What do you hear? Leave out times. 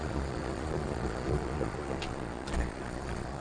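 Steady low rumble of Schindler 9700 escalators running.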